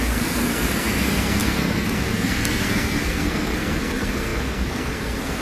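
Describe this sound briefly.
A car passing along a wet street.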